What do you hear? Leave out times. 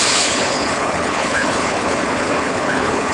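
Electric locomotive standing with its machinery running steadily and a low rumble.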